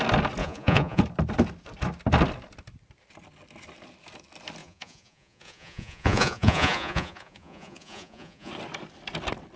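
A freshly landed largemouth-type bass flopping on the plastic floor of a small boat: a rapid run of thumps and knocks for about three seconds, a second bout of thrashing about six seconds in, and a few lighter knocks near the end.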